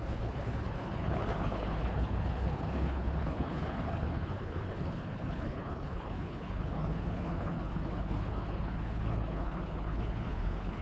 Soundscapes > Urban
Trafico en el parque San Salvador
Ambient sound. Traffic sound at a park in central San Salvador. We can hear voices on the background.
ambient, america, central, el, engines, field, park, recording, salvador, san, traffic